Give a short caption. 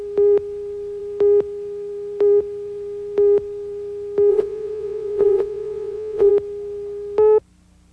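Slate countdown beeps on a broadcast videotape.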